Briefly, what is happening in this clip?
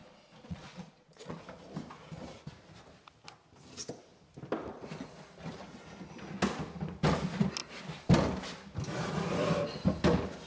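Wooden kitchen base cabinet knocking and thudding as it is carried, tipped and set into place.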